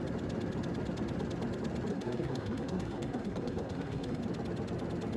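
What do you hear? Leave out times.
Automatic V-fold facial tissue folding machine running steadily, its rollers and folding mechanism making a fast, even rhythmic clatter.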